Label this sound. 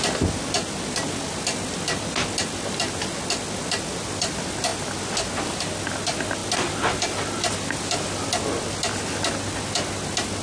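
cuckoo clock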